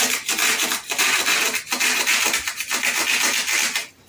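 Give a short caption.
Kitchen knife cutting through a dried loofah sponge as it is opened up.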